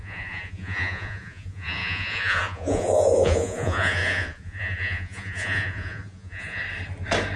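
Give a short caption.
A person's breathy gasps and snorts in short repeated bursts.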